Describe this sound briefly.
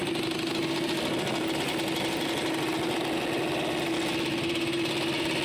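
Small off-road vehicle engine running at a steady speed, its drone holding one even pitch.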